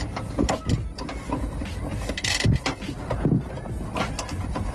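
Plastic clicks, knocks and a short scrape as a hand works a red 500 GPH livewell aerator pump cartridge into its housing. The noises come irregularly, a few sharp knocks with a brief rasping scrape about halfway through.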